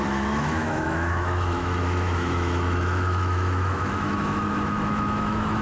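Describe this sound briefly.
Honda FL350 Odyssey buggy's single-cylinder engine under way, heard from the driver's seat.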